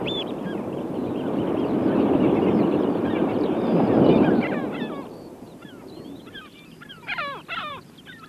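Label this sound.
gull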